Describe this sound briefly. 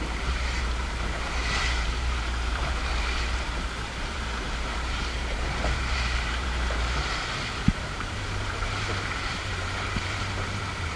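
Small fishing boat's engine running steadily at low speed, with water washing along the hull.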